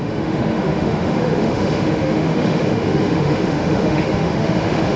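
Water at a rolling boil in a wok over a gas burner, a steady bubbling rumble.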